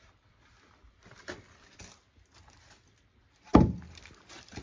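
Pieces of firewood knocking together: a few light knocks, then one loud wooden knock near the end.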